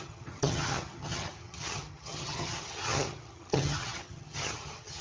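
Dry semolina, coarse and medium grades, being mixed by hand in a wide wooden bowl: rhythmic rustling swishes of grain rubbing over the wood, about two sweeps a second. Two soft thuds come under half a second in and again near three and a half seconds in.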